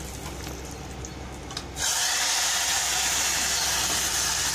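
Hot tempering oil with mustard seeds, dried red chillies and curry leaves hits the cooked banana-flower kootu about two seconds in. It sets off a sudden, loud, steady sizzle.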